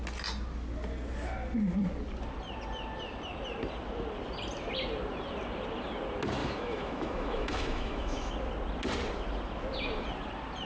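Birds chirping in quick runs of short falling notes, with three sharp knocks about a second and a quarter apart in the middle, over a steady low background.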